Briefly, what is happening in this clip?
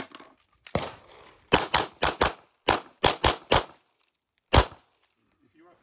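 Competition pistol fire from a Sig P320 X-Five.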